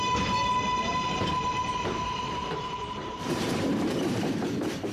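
Subway train pulling away: its electric motor whine, having climbed in pitch, holds one steady high tone with many overtones for about four seconds. It then cuts off and gives way to the rumble and clacking of train wheels on rail.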